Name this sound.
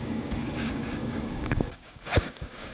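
workshop noise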